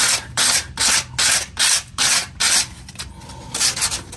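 A sanding disc held in the hand and rubbed back and forth over a stained concrete fountain: a run of rasping scrapes, about two strokes a second. About three seconds in the strokes stop for about a second, then resume, faster, near the end.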